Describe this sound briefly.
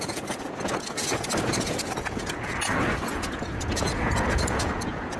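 Scattered light metal clicks and scrapes from fitting shims and the top cap onto a tractor steering column by hand, with a few soft rustles.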